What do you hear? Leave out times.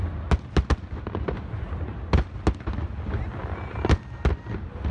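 Aerial fireworks display: a rapid, irregular string of sharp bangs from shells bursting, some in quick pairs, over a continuous low rumble.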